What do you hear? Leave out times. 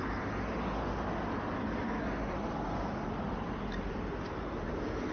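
Road traffic noise from an adjacent road: a steady rush of passing cars that swells several times as vehicles go by.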